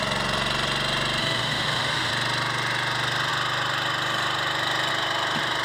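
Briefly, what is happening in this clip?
Small homemade outboard motor, built from a lawn-mower engine, running steadily as it drives a skiff under way.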